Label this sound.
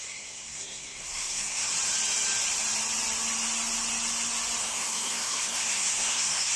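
electric motor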